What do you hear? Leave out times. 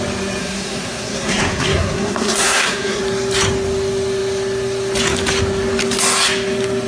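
Automatic vertical cartoner and its infeed conveyor running: a steady motor hum.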